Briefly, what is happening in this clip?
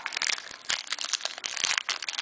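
Foil wrapper of a Press Pass trading card pack crinkling as it is handled and opened: a dense, irregular run of crackles.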